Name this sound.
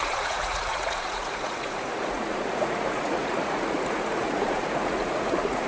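stream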